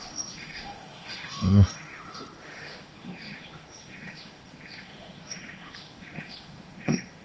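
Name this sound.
animal call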